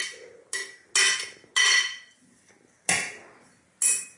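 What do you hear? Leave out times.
Metal slotted spoon scraping and knocking against a glass bowl and an aluminium pot while grated pumpkin is scraped out into the pot: about ten separate clinks and scrapes, the last one a duller knock.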